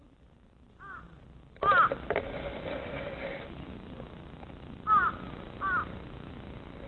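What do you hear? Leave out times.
Crows cawing: about five short, harsh calls spread through.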